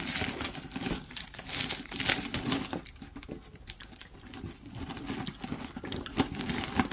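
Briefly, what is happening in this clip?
Clear plastic bag lining a potato-chip tin crinkling as a hand rummages in it for chips.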